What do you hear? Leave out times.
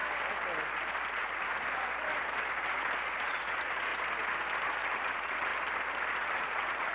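Studio audience applauding steadily, a dense, even clapping.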